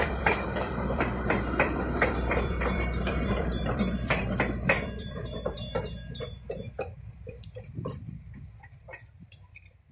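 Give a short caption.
Passenger railroad cars rolling past, their wheels clicking over rail joints in a steady clatter.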